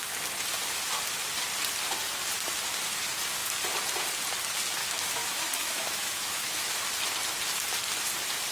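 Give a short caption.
Steady rain falling on a surface: an even hiss of rainfall with the patter of individual drops landing close by.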